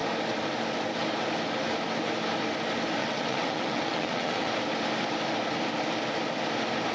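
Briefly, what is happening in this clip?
Chicken breasts frying in oil in a frying pan, a steady, even sizzle with a constant hum underneath.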